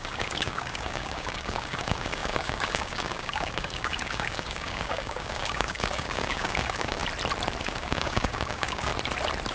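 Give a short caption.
Rain falling, with many separate drop hits over a steady hiss, slowly growing louder.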